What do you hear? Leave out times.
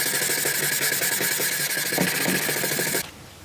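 Sandpaper on a hand-held block scraped steadily along a hardened steel knife blade during hand finishing.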